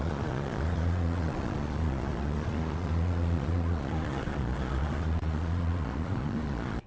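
Steady engine and road noise of a moving car, with a low hum under a broad rush. It cuts off abruptly near the end.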